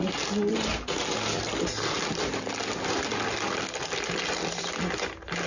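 Clear plastic packaging bag crinkling as it is handled and opened.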